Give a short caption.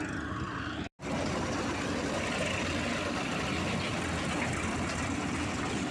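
Diesel farm tractor engines running with a backhoe loader working close by, and a few knocks and thumps as earth is loaded into a tractor trolley.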